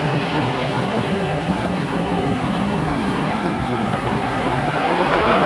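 Traffic noise of cars on a city street, swelling near the end as a car approaches.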